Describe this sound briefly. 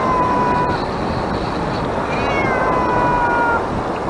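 A gull calling repeatedly.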